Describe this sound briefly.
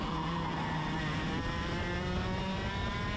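KA100 100cc two-stroke kart engine at race pace. Its pitch climbs along the straights and drops off into the corners.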